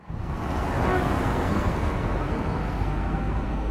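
Steady street traffic noise with the low rumble of a bus engine running, fading in from silence at the start.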